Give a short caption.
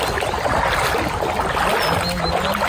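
Footsteps wading through shin-deep floodwater on a flooded road: repeated sloshing and splashing.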